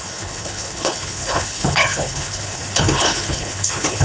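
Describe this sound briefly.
Onions and tomato sauce sizzling in a nonstick frying pan with a steady hiss, while a plastic spatula stirs them, scraping and tapping irregularly against the pan.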